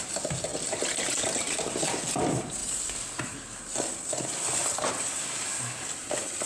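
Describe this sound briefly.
Wooden spoon stirring flour in a plastic mixing bowl: repeated scraping and light tapping, with a few louder knocks of the spoon against the bowl.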